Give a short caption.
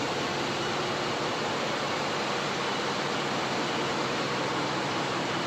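Large stationary diesel generator engines running in an engine hall: a loud, steady machinery din with a low hum running through it.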